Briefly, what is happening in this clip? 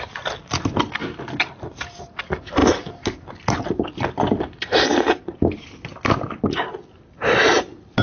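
Close-miked cracking, clicking and wet tearing as gloved hands pry apart a braised spiced sheep's head, in an irregular run of sharp crackles with several louder bursts.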